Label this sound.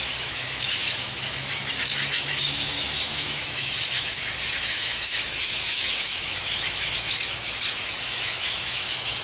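birds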